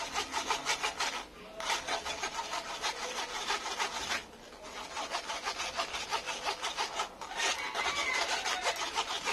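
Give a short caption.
A metal spoon scraping beaten egg through a fine stainless-steel mesh sieve to strain it. It goes in long runs of quick, even strokes, broken by a few short pauses.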